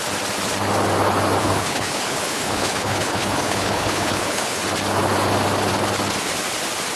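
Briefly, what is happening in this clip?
Gyroplane in flight: a steady engine and rotor drone under heavy wind rush on the microphone.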